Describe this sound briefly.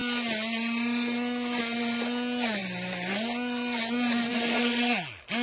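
Handheld immersion blender's motor whining as it purées pumpkin soup in a stainless steel pot.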